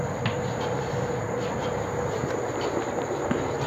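Chalk drawing on a blackboard: faint scratching with a few light taps, and a sharper click near the end.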